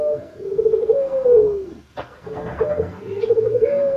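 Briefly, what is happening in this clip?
Ringneck dove cooing.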